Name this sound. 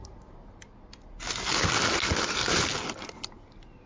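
tissue paper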